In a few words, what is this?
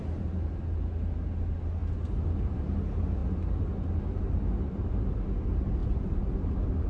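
car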